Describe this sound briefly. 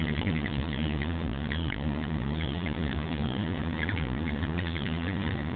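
Hummingbirds squeaking and chipping at feeders: many short, high chirps and little down-slurred squeaks repeating, faint, over a low background rush.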